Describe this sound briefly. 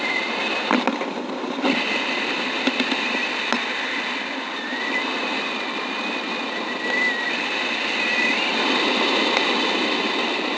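Wind rushing over a camera mounted on a paraglider's riser in flight. A few sharp clicks and knocks of the mount cut through it.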